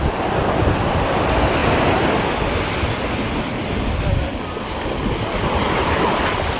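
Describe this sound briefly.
Small waves breaking and washing up a sandy beach in a continuous wash.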